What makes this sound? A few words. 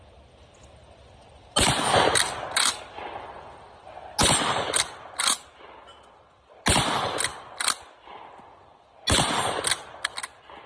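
shotgun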